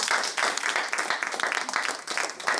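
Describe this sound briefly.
A small audience clapping by hand.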